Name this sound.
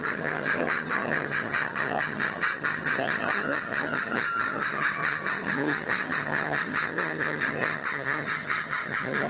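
model locomotive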